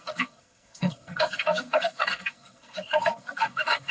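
A jalapeño pushed in quick strokes across the blade of a plastic mandoline slicer, making a run of short slicing clicks about four or five a second. The run breaks off briefly about half a second in and again near three seconds.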